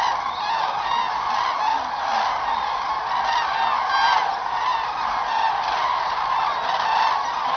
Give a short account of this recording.
During their autumn migration northern Europe's cranes gather in tens of thousands at Linum to feed and rest before continuing their journey southwards to Spain. During daylight hours the birds disperse to the surrounding farmlands, but just before dusk, with meticulous punctuality, they return in great numbers to a small area of fields and pools close to the village to roost. It is an amazing sight accompanied by wonderful, evocative sound. Wave after wave of birds in flocks 20 to 80 strong pass overhead in ever evolving V-formations trumpeting as they fly. Equally punctually, crowds of human birdwatchers congregate to see them. Most enjoy the spectacle in silence, but there are always a few murmuring on phones or chatting throughout. Tegel airport is near by and the Berlin/Hamburg motorway just a kilometer away. Heavy trucks drone along the skyline. Tall poplar trees line the paths and yellowing leaves rustle and hiss in the wind. Cows bellow across the landscape.